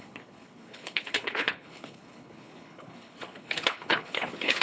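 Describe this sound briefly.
Sketchbook paper rustling and crackling as the pages are handled and turned, coming in several bursts of quick crinkles with quieter gaps between.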